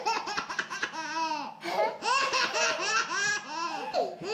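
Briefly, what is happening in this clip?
A baby and a toddler laughing, bout after bout of high-pitched giggling laughs with brief pauses between bouts.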